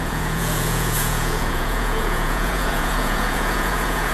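Underfloor diesel engines of a CrossCountry Class 170 Turbostar diesel multiple unit running at the platform, a steady low hum that builds slightly, with a short hiss of air about half a second in.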